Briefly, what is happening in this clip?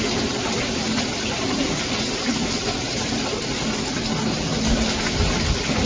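Steady monsoon rain falling, with water running and splashing.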